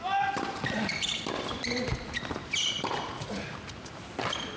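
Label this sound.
tennis rally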